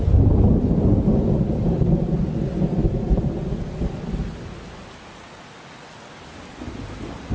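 Thunder rumbling over steady rain. A loud rumble breaks in at the start and fades over several seconds, then a second rumble rises near the end.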